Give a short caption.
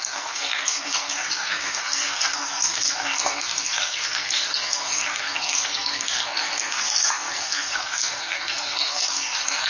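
Onions, tomatoes and whole spices sizzling steadily in hot oil in a kadhai, a continuous crackle of many small pops and spits as the masala fries.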